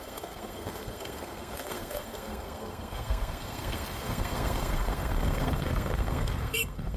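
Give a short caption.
Motorcycle being ridden on a rough dirt road: engine running under a steady rush of wind and road rumble.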